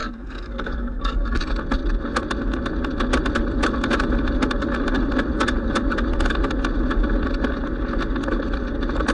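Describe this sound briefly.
Wind buffeting and road rumble on the microphone of a camera riding on a moving bicycle.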